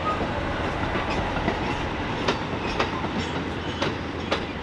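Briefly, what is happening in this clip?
Amtrak California Zephyr passenger train rolling out of the station, a steady rumble with wheels clacking irregularly over rail joints. It fades slowly as the train moves away.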